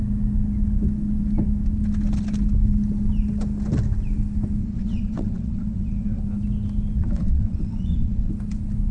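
A boat motor runs with a steady hum under a low wind rumble, and a few sharp clicks stand out, the loudest about three and a half seconds in.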